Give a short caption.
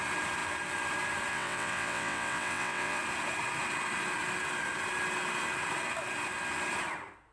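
Electric food processor motor grinding boiled beef and chana dal into a thick paste, run in pulses.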